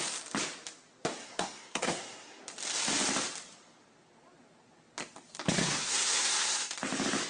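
Backyard aerial fireworks going off: a string of sharp bangs, with stretches of dense hissing noise about a second long between them and a brief lull near the middle.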